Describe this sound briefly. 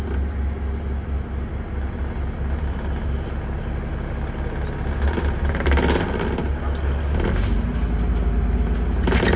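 Dennis Trident 2 double-decker bus with Alexander ALX400 body, heard from inside while driving along.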